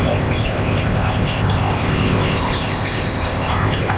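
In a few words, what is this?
birds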